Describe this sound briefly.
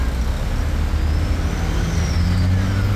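Road vehicles running close by in street traffic.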